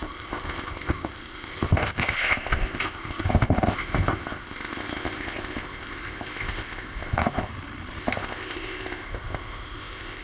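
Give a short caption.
Husqvarna dirt bike engine running on a rough single-track ride, its level rising and falling, amid frequent knocks and clatter from the bike jolting over the dirt trail.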